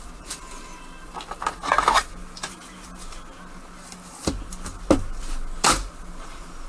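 Trading card and clear plastic card holder handled at the table: a short rustle about one and a half seconds in, then three sharp clicks and taps, the loudest about five and a half seconds in.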